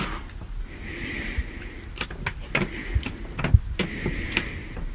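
Pages of a paper instruction manual being turned and handled: soft rustles and several light taps and clicks, with two faint breaths.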